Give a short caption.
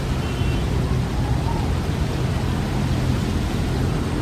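Distant steady rumble and hiss of a Boeing 737-800's CFM56 jet engines as the airliner approaches to land.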